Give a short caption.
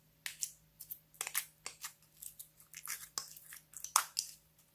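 Clear slime full of foam beads being handled, stretched and pulled: irregular sticky crackles, pops and crunches in clusters.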